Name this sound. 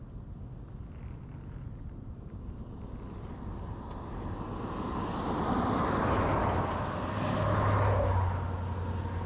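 car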